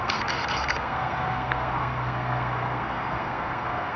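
Steady outdoor background noise. A brief dry rattle comes about half a second in, and a low hum rises in the middle and fades.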